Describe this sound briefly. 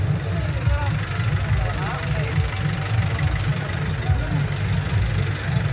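A lorry's engine running slowly close by, a steady low rumble, with a crowd's voices over it.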